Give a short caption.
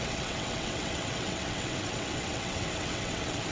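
Let L-410 Turbolet's two turboprop engines running steadily on the ground: an unbroken propeller drone with a high turbine whine.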